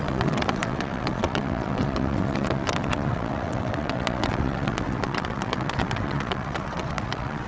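Steady outdoor city background noise with a low rumble, peppered with many sharp, irregular ticks; no distinct thunderclap.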